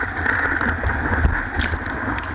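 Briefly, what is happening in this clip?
Breaking ocean whitewater rushing and splashing around a surfboard-mounted camera.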